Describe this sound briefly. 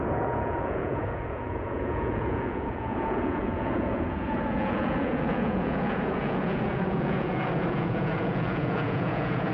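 American Airlines Boeing 787-9's twin GE GEnx-1B turbofans at take-off climb power passing overhead: a steady jet rumble with whining fan tones that slowly fall in pitch.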